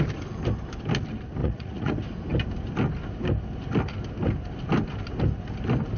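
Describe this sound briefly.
A vehicle's turn-signal or hazard flasher clicking at an even beat.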